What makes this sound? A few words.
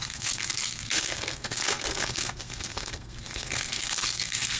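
card pack wrapper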